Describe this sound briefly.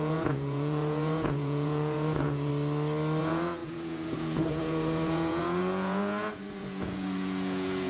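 2017 Suzuki GSX-R 1000's inline-four engine with an Akrapovič full exhaust system, idling steadily on a motorcycle dyno.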